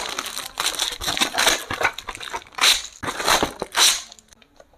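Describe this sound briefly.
Paper wrapping being torn and crumpled off a cardboard box, in a run of irregular rips and rustles with short pauses.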